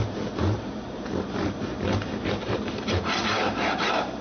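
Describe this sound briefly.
Serrated bread knife sawing through a hard, crusty loaf on a wooden cutting board.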